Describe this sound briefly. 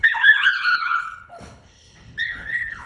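Newborn Shih Tzu puppies crying and squealing, several at once, in short high cries that rise and fall in pitch.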